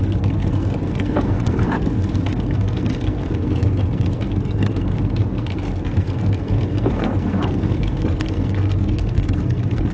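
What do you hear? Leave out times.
Car interior noise while driving on a wet road: a steady low engine and road hum with tyre hiss, and a few faint clicks scattered through it.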